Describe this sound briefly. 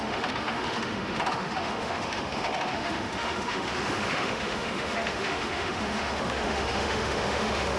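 Motorised corn sheller running steadily, its engine and threshing mechanism making a loud, continuous mechanical noise.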